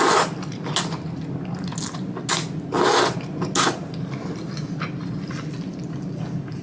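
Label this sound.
eating noodles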